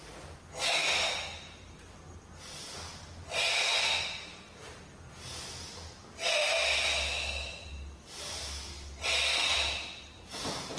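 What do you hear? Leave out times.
Loud, forced breathing of the Goju-ryu Tensho kata (ibuki breathing): drawn-out, throaty breaths in and out in time with slow, tensed hand movements.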